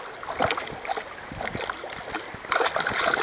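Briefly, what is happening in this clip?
Siberian husky pawing at the pebbly bottom of a shallow stream, water splashing and sloshing irregularly around her legs.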